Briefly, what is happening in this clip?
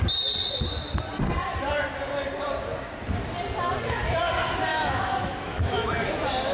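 A basketball game on a hardwood gym floor: a ball dribbling, with players' voices calling out throughout, heard in a large gym hall.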